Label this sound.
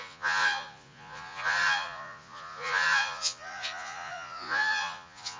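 goose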